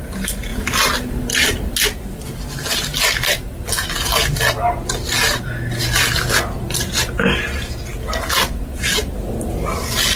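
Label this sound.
hairbrush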